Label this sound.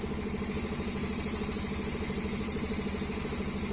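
motor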